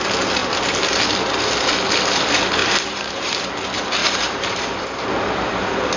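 Mie goreng noodles sizzling steadily in a wok over a very low gas flame, with the crinkle of foil seasoning sachets being squeezed out over them, a run of crackles in the middle.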